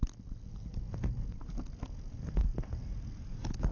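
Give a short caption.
Wind rumble on the microphone and rolling noise from a moving electric bike, with irregular sharp clicks and rattles from the bike going over bumps.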